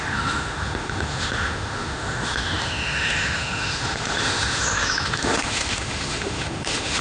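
Birds chirping in the open air, one giving a short trill about two and a half seconds in, while a bamboo fish trap is handled and tipped over a clay bowl, with a sharp knock about five and a half seconds in and a smaller one near the end.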